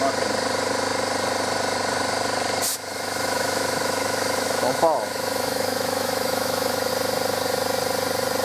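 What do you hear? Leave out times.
Air compressor running steadily at a constant pitch to feed a sandblaster, a continuous drone with no change in speed.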